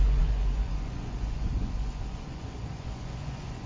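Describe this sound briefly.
Low, steady traffic rumble.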